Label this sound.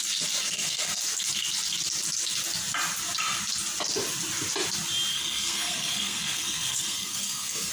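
frying oil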